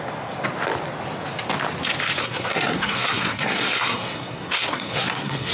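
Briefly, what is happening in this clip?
Pages of a book being handled and turned.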